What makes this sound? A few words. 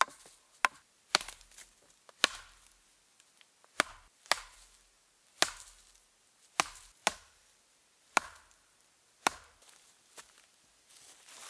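hand saw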